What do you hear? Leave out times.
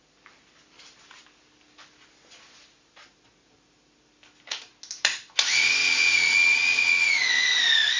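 Festool TI 15 cordless drill boring with an auger bit: after a quiet start with a few clicks, two long runs of motor whine whose pitch falls as the bit loads up in the wood, with many short trigger bursts between and after them.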